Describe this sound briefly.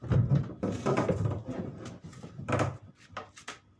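The plastic cabinet of a twin-tub washing machine knocking and scraping as it is tipped upright and shifted on a concrete floor, in irregular clusters of bumps with quieter gaps between.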